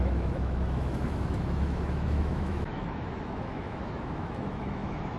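Road traffic noise: a steady wash of cars passing on a city street. For the first three seconds a heavy low rumble sits under it, which cuts off abruptly.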